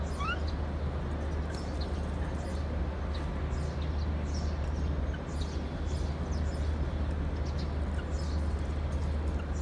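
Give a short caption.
Steady low outdoor background rumble with scattered short, high bird chirps.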